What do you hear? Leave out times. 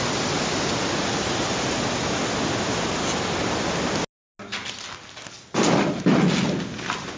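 Steady hiss of heavy rain and wind from a tropical storm.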